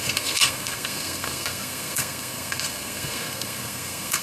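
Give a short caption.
Irregular small sharp clicks and taps of fingers working on a laptop's WiFi card, as the two antenna leads are clipped back onto its connectors and their cables pressed into place.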